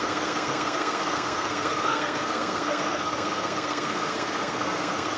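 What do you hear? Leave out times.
Multi-head computerized embroidery machines stitching: a steady mechanical running din with a constant high tone over it.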